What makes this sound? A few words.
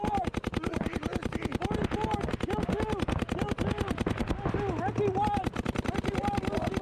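paintball marker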